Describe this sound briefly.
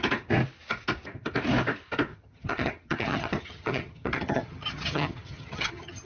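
Irregular clicks, taps and knocks of carpenters' hand tools, screwdrivers setting screws into metal hinges on plywood boxes.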